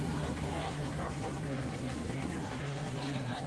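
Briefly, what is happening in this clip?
1980s Buick Regal's engine revving hard, rising and falling in pitch.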